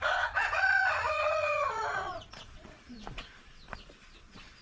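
A rooster crowing once: a single call of about two seconds that drops in pitch at the end.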